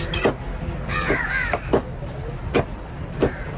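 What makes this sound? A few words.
knife chopping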